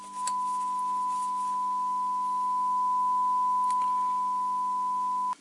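A steady 1 kHz sine-wave test tone played through the Hitachi HA-270 stereo amplifier's right channel, over a low hum. The tone steps up in loudness about half a second in, and the tone and hum both cut off suddenly near the end.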